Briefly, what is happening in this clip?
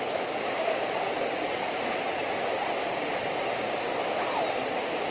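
Small waterfall pouring down rock into a pool: a steady, unbroken rush of water.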